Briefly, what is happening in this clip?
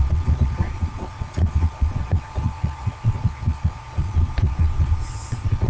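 Dense, irregular low thumping and rumbling, with a faint steady high whine underneath.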